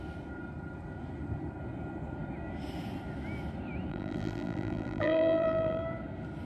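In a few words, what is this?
freight train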